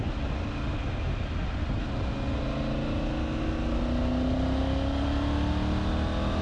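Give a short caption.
Triumph Tiger 900 Rally Pro's three-cylinder engine under way, its note rising and falling several times as the bike accelerates and eases off, over a steady rush of wind noise.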